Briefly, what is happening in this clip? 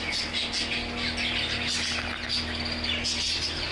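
A flock of budgerigars chattering, with many rapid, overlapping squawks and chirps.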